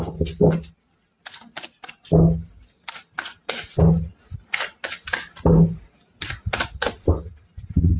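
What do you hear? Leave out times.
A deck of tarot cards shuffled by hand: irregular papery rustles of cards sliding against each other, broken by short dull thuds.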